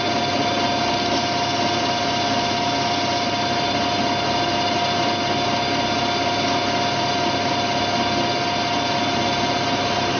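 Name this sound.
lathe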